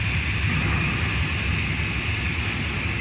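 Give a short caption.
Diesel-driven shaking table running steadily, a continuous mechanical drone with water washing across the riffled deck.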